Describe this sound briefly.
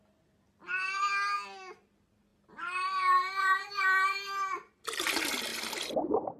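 Cat meowing: three long, fairly level calls one after another.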